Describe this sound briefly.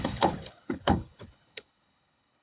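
Knocks and thumps of someone climbing into a car's driver's seat.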